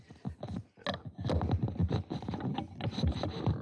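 Handling noise from a handheld microphone being picked up and moved: a close run of irregular knocks and thumps with heavy low bumps.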